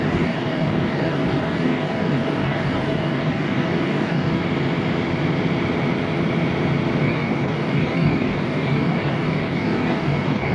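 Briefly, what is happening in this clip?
Helicopter in flight, heard from on board: the engine and rotor running in a steady, unbroken drone with several constant hum tones over a broad rushing noise.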